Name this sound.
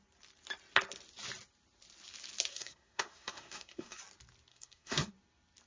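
slime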